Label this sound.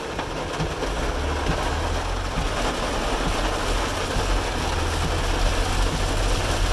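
rain on car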